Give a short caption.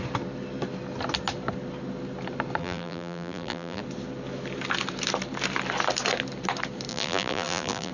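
Scissors snipping through the plastic bag of frozen chicken legs, with the plastic crinkling.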